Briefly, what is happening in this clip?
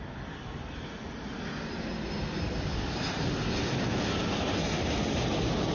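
Boeing 787-10 airliner passing low overhead on landing approach.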